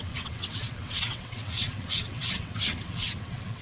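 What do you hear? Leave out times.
A cloth rag rubbed quickly back and forth over a wax-coated oak board to wipe off the excess furniture wax.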